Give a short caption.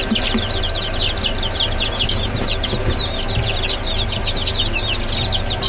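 A brood of Polish chicken chicks peeping without pause, a dense chorus of short, high, falling cheeps. A steady low hum runs underneath.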